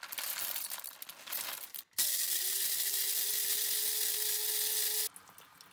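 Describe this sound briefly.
Coffee-making sounds at a kitchen counter, with water and liquid being poured.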